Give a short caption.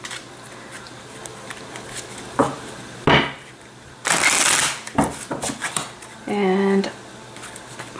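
A deck of oracle cards being shuffled by hand, in a few short spells of rustling card noise with a couple of sharp clicks in between.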